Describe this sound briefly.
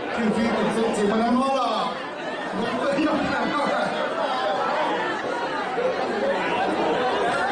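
A man speaking into a handheld microphone in a large hall, with a crowd chattering underneath.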